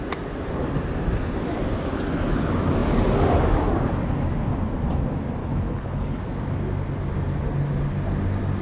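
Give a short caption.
City street ambience with vehicles passing.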